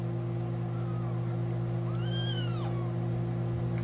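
Young kitten mewing: a faint short mew about a second in, then a louder high-pitched mew that rises and falls, over a steady low hum.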